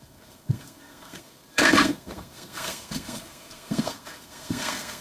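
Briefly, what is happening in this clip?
A few knocks and clunks of something being handled.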